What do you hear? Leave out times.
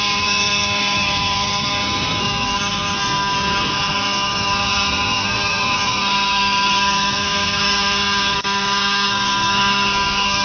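Gas-powered JR Ergo radio-controlled helicopter with a B&H Hanson exhaust, its small two-stroke engine running at a steady pitch as it flies and hovers, with rotor noise.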